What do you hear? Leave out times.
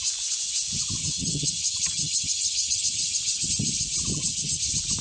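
Dense insect chorus: a steady, high-pitched buzzing hiss with a very fast pulse.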